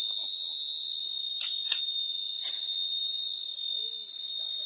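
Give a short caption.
Steady high-pitched chorus of insects.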